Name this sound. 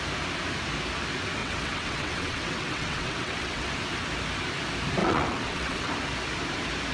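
factory noise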